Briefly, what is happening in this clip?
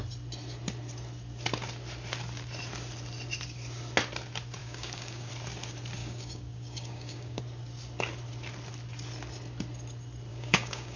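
Gym chalk being squeezed and crumbled in the hands: a soft gritty crunching of powdered chalk, broken by scattered sharp little cracks as chunks snap apart. A steady low hum runs underneath.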